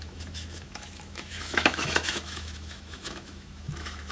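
Paper banknote rustling as a $20 bill is handled and slipped into a binder-wallet cash envelope, with scattered light crinkles and clicks and a brief louder burst of rustling about two seconds in.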